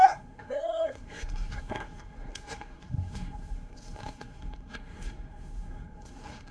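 Pages of a book being turned and rustled by hand in a string of short papery crackles. A cat gives a short high meow about half a second in, just after a brief sharp call.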